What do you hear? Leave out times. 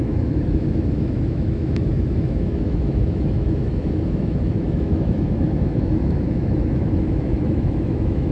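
Steady low rumble of an Airbus A320's engines and airflow heard from inside the passenger cabin on approach.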